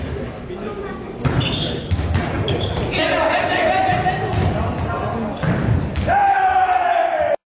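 A Faustball rally: the ball is struck and bounces on the hard sports-hall floor, making sharp echoing smacks. Players shout long calls across the hall, one near the middle and one near the end.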